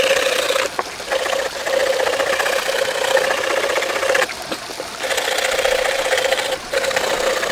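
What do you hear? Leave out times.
The wood saw of a Victorinox Huntsman Swiss Army knife, worked like a file across a raw cow horn: continuous rapid rasping strokes that flatten the horn's bumps, with a few brief pauses.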